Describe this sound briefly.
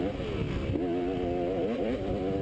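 KTM motocross bike's engine at race pace, revving hard and falling off again and again as the rider works the throttle through jumps and down a straight, heard from the rider's helmet.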